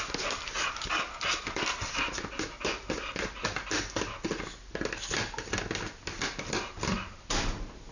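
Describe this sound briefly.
Boxer dog panting.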